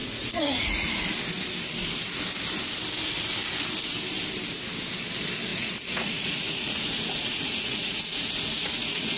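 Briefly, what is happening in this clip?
Chicken breasts sizzling steadily as they pan-fry in hot oil, with scattered small crackles.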